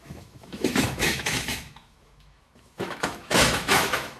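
Clattering knocks and thuds of objects being shoved and banged on a wooden table, in two bursts, the second louder.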